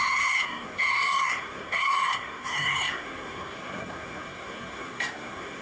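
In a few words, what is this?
chimpanzee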